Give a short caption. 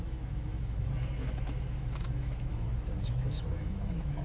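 Car engine idling, a steady low rumble heard from inside the cabin while the car waits in a drive-thru line.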